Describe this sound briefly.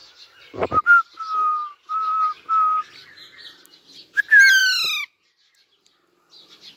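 Young Alexandrine parakeet giving loud harsh squawks, about six in all, each sweeping sharply down in pitch.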